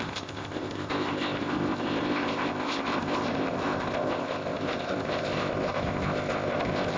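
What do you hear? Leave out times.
Toy garbage truck pushed through shallow puddles: its plastic wheels and gearing give a rapid, continuous mechanical rattle, along with water splashing.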